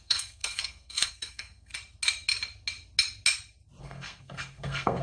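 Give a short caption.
Metal spoon stirring in a metal pot.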